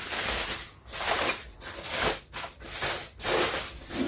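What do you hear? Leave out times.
Aluminium foil being crumpled and folded by hand, crinkling in irregular bursts.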